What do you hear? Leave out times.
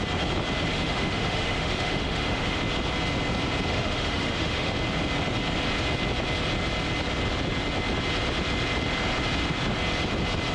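Yamaha F225 four-stroke V6 outboard motor running steadily at full cruising speed, around 5500 rpm with the boat doing about 48 mph. A thin, steady high whine runs through the engine sound.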